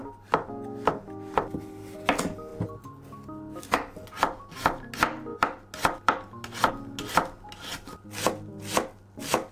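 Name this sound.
kitchen knife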